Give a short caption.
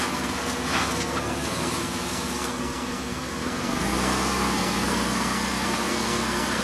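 A car driving.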